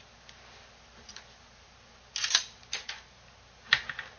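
Sharp clicks and light knocks of a Dell Inspiron E1505 laptop's plastic casing and detached display assembly being handled and set down. A few scattered clicks, the loudest clusters about two and a half and four seconds in.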